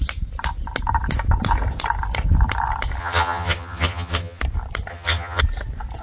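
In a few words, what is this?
knife tapping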